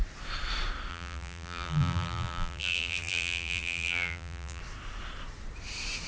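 A person breathing close to the microphone: four hissing breaths in and out, one with a short low hum of the voice, and a few faint clicks partway through.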